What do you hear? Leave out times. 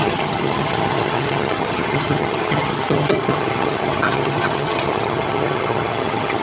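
Scattered clinks and knocks of a pot and utensils against a metal mesh strainer as boiled vermicelli is drained and shaken, over a steady background noise.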